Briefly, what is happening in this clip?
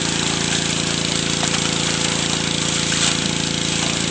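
Small engine-driven water pump running steadily at a constant speed, forcing water down the drill pipe to wash-bore a well.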